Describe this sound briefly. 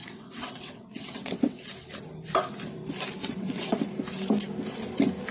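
Boiled vegetables being mashed with a drinking glass in a steel bowl: irregular knocks and clinks of the glass against the bowl, a few of them louder.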